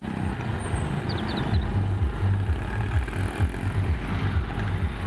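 Auto-rickshaw (tuk-tuk) engines running as a line of three-wheelers drives past on a dirt track, a rough, uneven low engine note.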